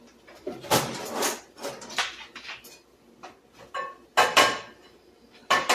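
Kitchen handling noises: several short bursts of clatter and rustling as things are moved about.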